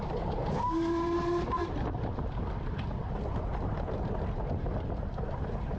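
Steam whistle of the 15-inch gauge locomotive River Mite giving one blast of about a second, about half a second in. Under it runs the steady rumble and rattle of the train under way.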